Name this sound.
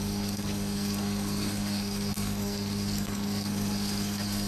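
insect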